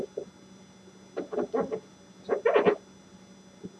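Dry-erase marker squeaking on a whiteboard in short strokes while writing: two brief squeaks near the start, then two quick runs of strokes in the middle.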